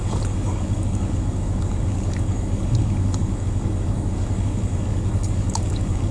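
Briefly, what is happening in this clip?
Steady low engine rumble with an even hum, unchanging throughout, with a few faint clicks now and then.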